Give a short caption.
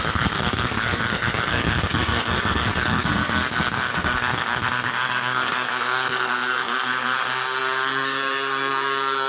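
Model-aircraft diesel engine with its propeller, running just after being flick-started.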